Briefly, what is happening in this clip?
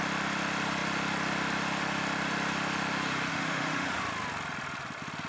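Yanmar GA90 air-cooled single-cylinder engine on a Yanmar MRT30E cultivator, running steadily at a raised speed.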